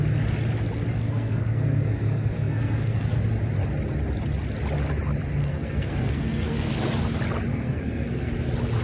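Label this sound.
lake waves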